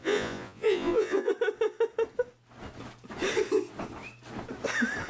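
Young women laughing, with a quick run of 'ha-ha-ha' bursts about half a second in.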